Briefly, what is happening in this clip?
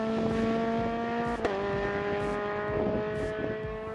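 Rally car engine at full throttle, its note climbing steadily through the gears, with two quick upshifts where the pitch drops sharply.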